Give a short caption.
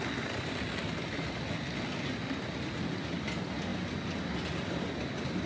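Innovatech P3200 four-headed planetary floor grinder running steadily, its metal-bond diamonds grinding a leftover tile mortar bed off concrete. A faint high whine runs through the steady grinding noise.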